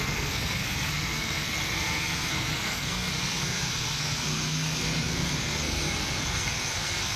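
Steady, loud machine noise with a faint high whine running through it, dropping out briefly near the end.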